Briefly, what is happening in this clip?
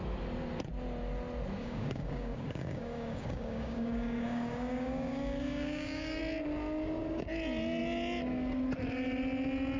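Car engine running and revving.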